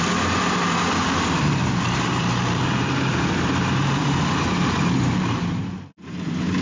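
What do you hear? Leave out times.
Engines of rice-harvest machinery running continuously. First comes a tracked paddy carrier's engine, whose pitch shifts a little.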